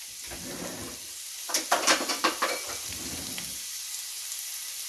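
Diced onions sizzling softly in avocado oil in a nonstick frying pan, with a short run of crackles and pops about one and a half to two and a half seconds in.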